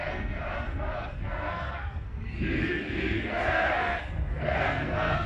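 A crowd of people chanting a slogan together in short, repeated phrases, growing louder about halfway through.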